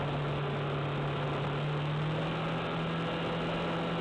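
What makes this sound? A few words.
motorboat engine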